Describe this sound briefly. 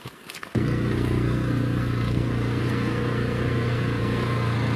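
Footsteps crunching on thin snow.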